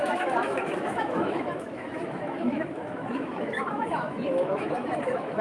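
Chatter of many people talking at once, with no single voice clear.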